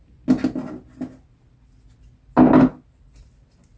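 Tarot cards being handled on a table: a few short knocks and rustles, the loudest near three seconds in, as a card is drawn from the deck.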